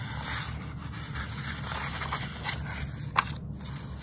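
Paper pages of a picture book being handled and turned, a steady rustling and rubbing with one sharp click a little over three seconds in.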